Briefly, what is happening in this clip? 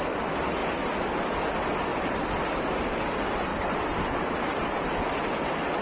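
Mountain river flowing, a steady, unbroken rush of water.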